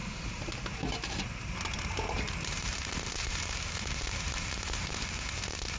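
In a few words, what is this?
salt grilling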